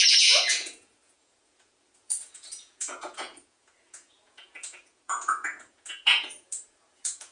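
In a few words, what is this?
parrot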